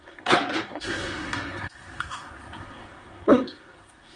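A man's mouth and throat noises while eating a gummy jelly worm: a short sharp sound, then a low hummed 'mmm' for about a second. A second short, loud noise falling in pitch comes near the end.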